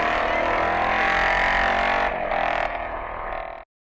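Velocette 500 single-cylinder racing motorcycle with a squish-head engine at high revs, its pitch shifting slightly, then cutting off abruptly near the end. The exhaust note suggests a megaphone fitted inside the fishtail silencer.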